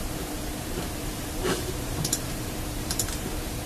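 Computer mouse button clicks, a few quick paired clicks between about two and three and a half seconds in, over a steady low hum.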